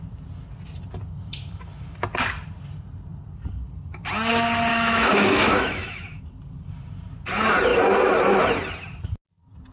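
Small electric kitchen appliance motor running in two bursts of about two seconds each, making fruit juice. A single sharp knock comes earlier, like a knife on a cutting board.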